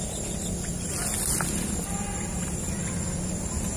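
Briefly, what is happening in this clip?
Insects chirring in a faint, steady, high-pitched drone.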